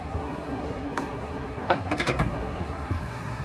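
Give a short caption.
A few faint clicks and knocks from the hood of a Subaru Crosstrek being released and lifted open, over steady outdoor background noise.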